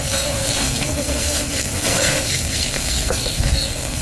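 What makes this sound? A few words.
insect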